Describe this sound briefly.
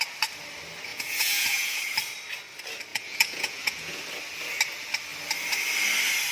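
Flat metal bars of a hand-worked safe-lock expansion mechanism sliding and scraping against each other and the plate, with a string of sharp metal clicks and clinks.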